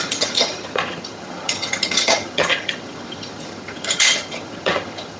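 Scattered light clicks and ticks with soft handling noise between them; the sharpest click comes a little past the middle.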